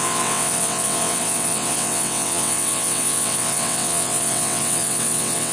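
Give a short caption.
Logosol B751 Pro electric band sawmill running, its band blade sawing steadily lengthwise through a log at an even level.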